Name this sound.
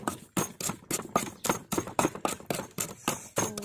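mortar and pestle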